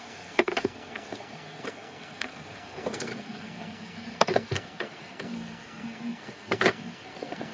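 Plastic-wrapped children's tricycle parts being handled and pulled out of a cardboard box: sharp knocks of plastic and metal parts about half a second in, near the middle and about six and a half seconds in, with smaller clicks and rustling between them.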